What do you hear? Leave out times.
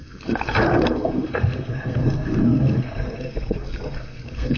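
Underwater sound of scuba diving: divers' exhaled bubbles gurgling in irregular surges.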